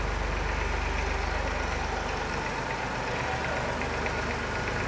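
Old tractor engine running steadily with a low, even hum and a light clatter.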